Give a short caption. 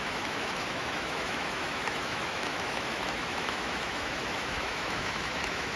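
Steady rain falling, with a few faint clicks of single drops.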